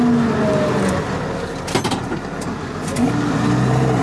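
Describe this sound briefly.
A New Holland tractor's diesel engine, heard from inside the cab.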